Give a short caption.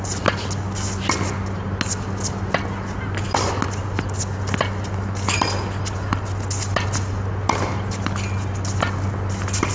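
Tennis balls being struck by a racket and bouncing on a hard court.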